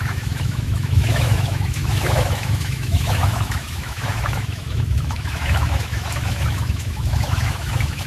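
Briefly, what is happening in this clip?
Small waves lapping and trickling in shallow lake water, with a steady wind rumble on the microphone.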